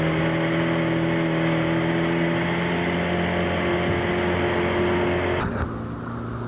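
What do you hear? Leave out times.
Small fishing boat's outboard motor running steadily under way, with wind and water rush.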